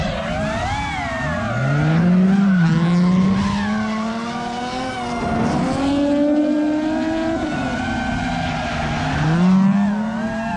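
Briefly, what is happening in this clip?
Nissan 350Z drifting: its engine revs climb, hold high and drop back again and again, with tyre squeal under it.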